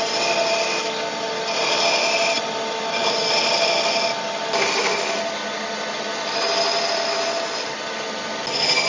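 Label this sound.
bandsaw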